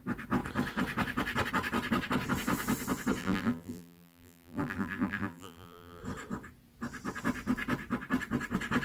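Coin scraping the scratch-off coating from a paper lottery scratcher in quick, repeated strokes, stopping briefly twice midway.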